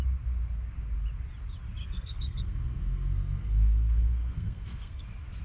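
Short, high bird chirps in quick runs of several notes, twice, over a steady low rumble.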